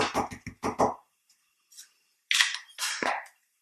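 An ink pad dabbed repeatedly onto a clear stamp mounted on an acrylic block: a quick run of soft taps in the first second. A little past halfway, a short cough in two bursts.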